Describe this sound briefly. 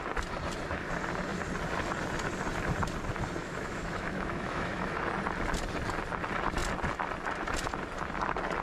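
Norco fat bike rolling fast over a snowy, rutted trail: steady tyre and trail noise with frequent small knocks and rattles as the bike bounces over the bumps.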